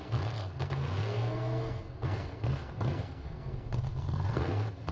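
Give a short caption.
Mega truck's engine running hard as it churns through deep mud, the revs rising and falling with the throttle.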